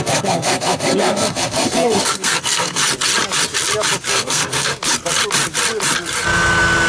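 A hand saw cutting with quick, even back-and-forth strokes. Near the end the sawing stops and a snowmobile engine is heard running steadily.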